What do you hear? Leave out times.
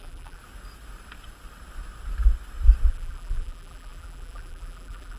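Wind gusting on an action camera's microphone in low rumbles, over a faint steady rush of river water.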